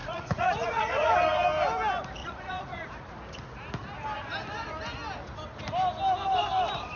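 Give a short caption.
Volleyball rally on an outdoor hard court: sharp smacks of hands and arms on the ball, with players shouting in bursts over steady background chatter. The loudest shouting comes late in the rally.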